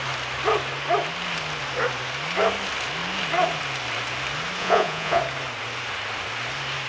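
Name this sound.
dog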